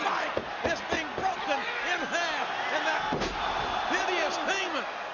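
Heavy thuds of bodies hitting a wrestling ring's mat, a few around half a second in and the loudest about three seconds in, under shouting voices and arena crowd noise.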